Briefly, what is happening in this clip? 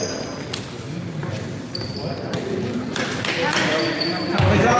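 Volleyball game sounds in a large, echoing school gym: players' voices, short high squeaks of sneakers on the hardwood floor, and a few sharp knocks of the ball being bounced and hit.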